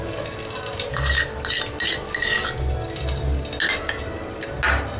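Metal spoon clinking and scraping against an aluminium cooking pot: a few light taps and scrapes, with a sharper knock near the end.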